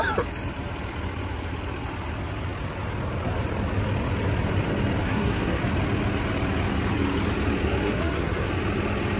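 Truck engine idling steadily, a little louder from about four seconds in, with a short sharp chirp right at the start.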